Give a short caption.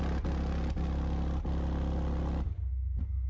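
Two Skar DDX 10-inch subwoofers in a ported box, driven by a Taramps Smart 3K amplifier, playing deep bass very loud, hard enough to shake the box across the floor. A distorted buzzing and rattling sits above the bass.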